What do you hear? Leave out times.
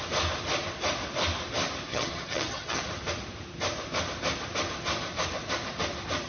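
Peeled raw potato being grated on a metal box grater.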